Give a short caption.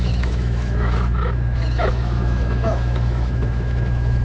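A sportfishing boat's engine running with a steady low drone, with a hiss of wind and water over it.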